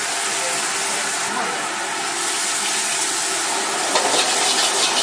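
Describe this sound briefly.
Steady hissing of water and steam as daylily flowers are blanched and cooked in a wok.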